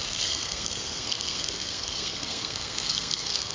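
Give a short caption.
Stick (SMAW) welding arc burning on a carbon steel pipe: a steady sizzling hiss as the electrode melts into the joint.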